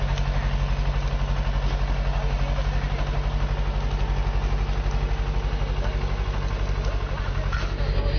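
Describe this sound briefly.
Thaco truck's diesel engine running steadily under load as it hauls an overloaded stack of acacia logs over rough ground.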